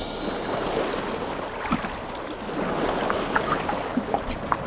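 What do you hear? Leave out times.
Water splashing and lapping, with scattered small clicks and ticks.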